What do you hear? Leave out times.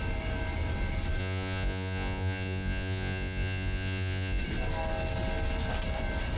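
Coal train cars rolling past at trackside: a steady low rumble of wheels on rail.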